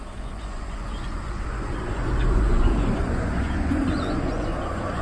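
A passing vehicle: a low rumble that swells to a peak about two and a half seconds in, then slowly fades.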